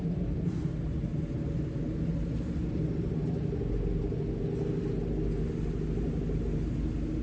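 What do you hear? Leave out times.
Alexander Dennis Pointer Dart single-deck bus under way, heard from inside the passenger saloon: its diesel engine running steadily with a low rumble and the hoovering drone that enthusiasts call a thrash.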